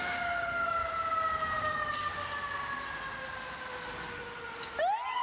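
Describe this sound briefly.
FDNY fire truck siren wailing as the rigs turn out on a call: a long, slowly falling wail.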